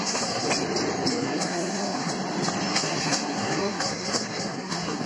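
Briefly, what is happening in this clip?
Passenger coaches of an electric-hauled train rolling past on the track.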